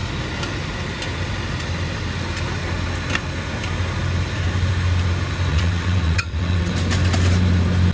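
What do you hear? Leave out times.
Seafood omelette batter deep-frying in oil in a cast-iron pan: a steady sizzling and bubbling.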